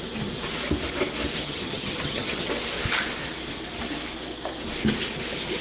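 Soft rubbing and handling noise with a few light knocks, as cloth and hands move about a stainless steel sink.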